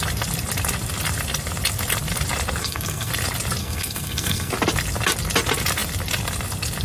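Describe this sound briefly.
Eggs and sliced sausage frying in a pan on a wood stove.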